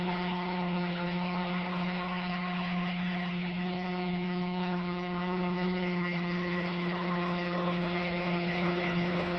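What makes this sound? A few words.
chainsaw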